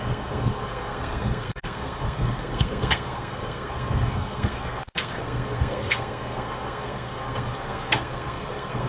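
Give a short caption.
Computer mouse button clicking as points of a curve are placed on screen.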